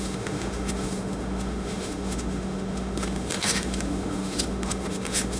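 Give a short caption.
Theory11 Union playing cards handled in cardistry packet cuts.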